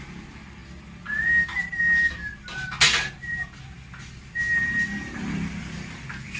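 A person whistling a few long, steady notes, with a single sharp knock about three seconds in.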